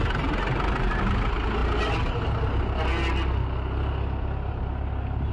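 Mahindra 415 DI tractor's four-cylinder diesel engine running steadily under load as it pulls a spring-tine cultivator through the soil, easing off a little near the end as the tractor moves away.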